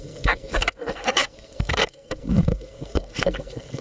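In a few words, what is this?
scuba bubbles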